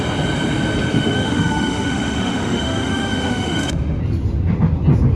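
Melbourne Metro electric suburban train at a station platform, running with a steady high-pitched whine over rumble. About four seconds in the whine cuts off and gives way to the rumble of riding inside the moving carriage, with scattered clicks.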